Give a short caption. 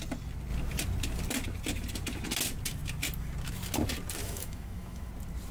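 Irregular clicks and knocks, about six of them, as the black plastic panels and parts of a Brother DCP-T710W inkjet printer are handled by hand, over a steady low hum.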